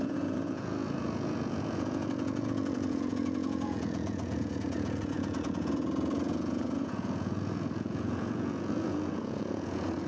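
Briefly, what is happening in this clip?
Dirt bike engine running while being ridden on a trail, its revs rising and falling with the throttle.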